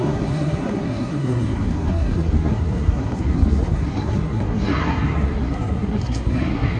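Steady rumble of city street traffic, with two brief higher-pitched sounds about four and a half and six and a half seconds in.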